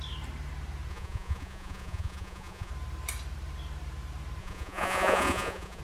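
Small metallic clicks of coil springs being set by hand into a transmission direct clutch drum, over a steady low hum; about four and a half seconds in, a short loud breathing sound.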